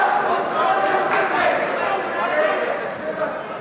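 Coaches and spectators shouting over one another in a large, echoing hall, with no single voice standing out.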